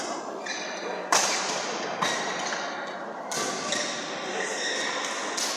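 Badminton rally: racket strings striking the shuttlecock several times, the sharpest hit about a second in, with short high squeaks from shoes on the court floor between the hits.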